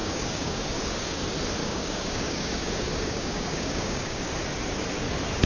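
Waterfall rushing: a steady, even noise of falling water, with a single sharp click near the end.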